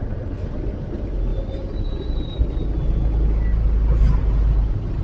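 Low steady rumble of a trailer truck running, growing louder for a couple of seconds past the middle, with a faint high chirp about two seconds in.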